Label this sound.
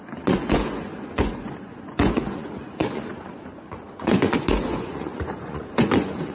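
fireworks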